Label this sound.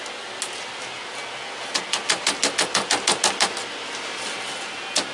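plant pot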